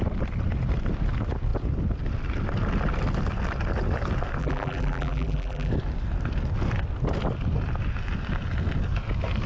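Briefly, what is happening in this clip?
Wind buffeting the microphone of a camera on a moving mountain bike, over the rumble of tyres rolling on a dirt trail, with scattered clicks and rattles from the bike.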